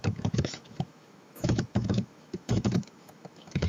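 Computer keyboard typing in four short bursts of keystrokes with brief pauses between them.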